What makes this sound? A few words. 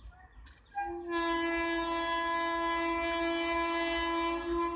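train horn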